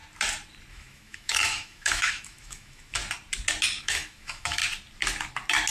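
Two metal spoons stirring a thick yogurt salad in a stainless steel bowl: irregular clinks and scrapes of metal on metal, several a second.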